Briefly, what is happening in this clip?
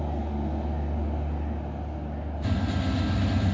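Diesel-hauled passenger train passing close by: the locomotive engine runs while steel wheels rumble and clatter over the rails, with some thin wheel squeal.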